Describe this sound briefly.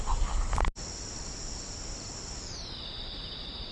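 Steady high-pitched buzzing chorus of crickets and other field insects, broken off and resumed several times.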